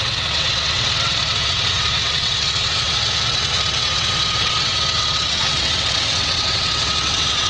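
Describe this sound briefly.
Renault Safrane LPG-converted V6 engine idling steadily, with a thin steady whine over the engine note.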